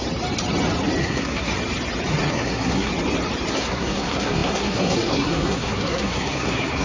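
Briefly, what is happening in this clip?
Steady machinery noise with indistinct voices mixed in.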